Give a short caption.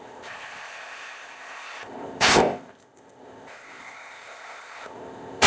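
AR-15 rifle fired in slow single shots.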